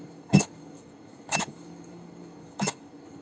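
Handheld-pen battery spot welder firing weld pulses onto metal connecting strip on BAK lithium-ion cells: three sharp cracks about a second apart, over a steady low hum.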